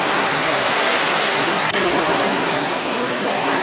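Steady rushing and splashing of swimming-pool water.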